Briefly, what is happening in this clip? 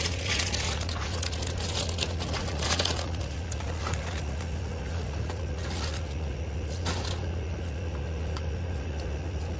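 A steady low hum throughout.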